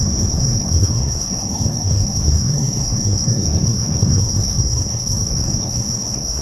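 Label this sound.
thunder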